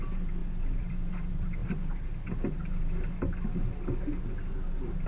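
Low steady rumble of water against the hull of a small fishing boat at rest on a river, with a few light knocks and slaps at irregular intervals.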